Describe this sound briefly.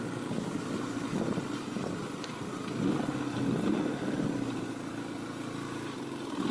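Honda XR200 dirt bike's air-cooled single-cylinder four-stroke engine running while ridden, the throttle opening and closing.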